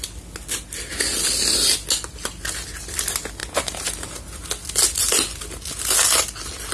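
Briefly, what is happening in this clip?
A taped cardboard package being cut and torn open by hand: irregular rips and crinkles of cardboard and packing tape, coming in short bursts with pauses between.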